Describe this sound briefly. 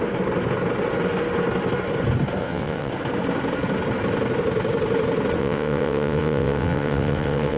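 Self-loading concrete mixer truck's diesel engine running steadily, with a strong steady hum.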